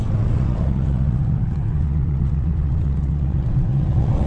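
Pickup truck engine and road noise heard from inside the cab while driving: a steady low drone.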